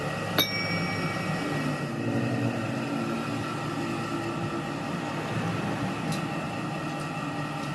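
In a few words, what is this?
metal gear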